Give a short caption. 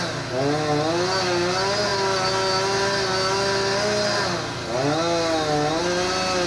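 A small engine running steadily, its pitch dipping and recovering several times as if briefly loaded.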